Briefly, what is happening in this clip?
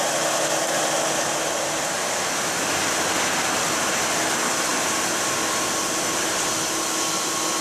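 Steady rush of water from a hose spraying across a gold concentrator table's deck, with a steady machine hum underneath.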